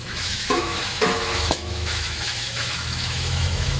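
Raw pork pieces dropped into a hot wok of oil with sautéed garlic and onion, sizzling hard as they hit: the frying starts about a third of a second in and holds steady. A few short metallic clanks and scrapes of the container against the wok come in the first two seconds.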